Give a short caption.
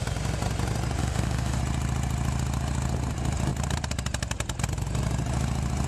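A 1994 Harley-Davidson Heritage Softail's carbureted Evolution V-twin is started.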